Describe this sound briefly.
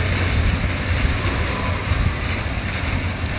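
Container flat wagons of a freight train rolling past on the rails: a steady rumble with the clatter of wheels on the track, slowly fading as the train draws away.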